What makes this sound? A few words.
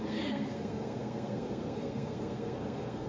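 machine hum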